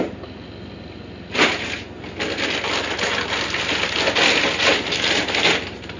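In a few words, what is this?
plastic bag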